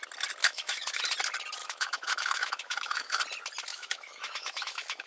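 Hands working on hard plastic and a plastic bag: squeaky rubbing with a dense run of small clicks and crackles.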